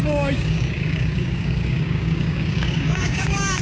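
Voices of players and onlookers calling across the field, heard at the start and again near the end, over a steady low rumble, with a few sharp clicks.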